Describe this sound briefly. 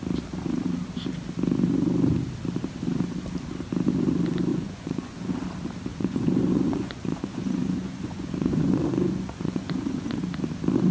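Soft, close-up cat purring, a low rumble that swells and fades in slow, regular pulses, while newborn kittens nurse from their mother.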